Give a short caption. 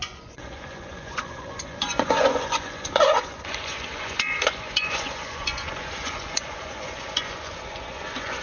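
Chicken pieces sizzling in a hot aluminium pot while a metal utensil stirs them, clacking and scraping against the pot.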